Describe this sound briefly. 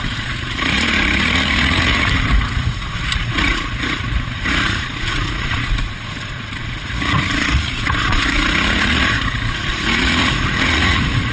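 Dirt bike engine running and revving up and down on a rough forest trail, close to a bar-mounted camera, with wind noise and a few sharp knocks and rattles as the bike hits bumps.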